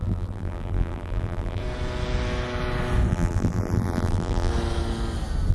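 ParkZone Bf-109G electric RC model plane with a two-blade propeller flying past: its motor-and-propeller whine grows louder, dips slightly in pitch and fades out about five seconds in. A steady rumble of wind on the microphone runs underneath.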